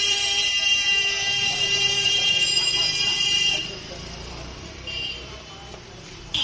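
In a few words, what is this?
vehicle horn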